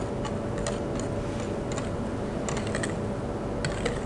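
Wire whisk beating a thin egg mixture in a glass bowl: irregular light clicks of the wires against the glass, several a second.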